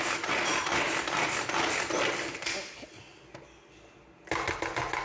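Manual pull-cord food chopper worked with repeated quick pulls, its blades rattling through onion, tomato and chilli in the plastic bowl as the salsa is chopped fine; the rattle stops about three seconds in. Near the end comes a short run of quick sharp clicks.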